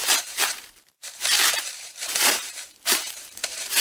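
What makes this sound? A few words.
plastic wrap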